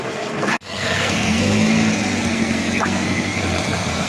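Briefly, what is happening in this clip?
Scattered voices of a group of people over a steady low rumble of background noise.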